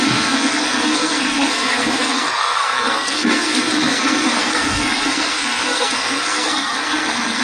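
Water running steadily from a bathroom sink tap during a face rinse, with a sharper splash at the start and another about three and a half seconds in.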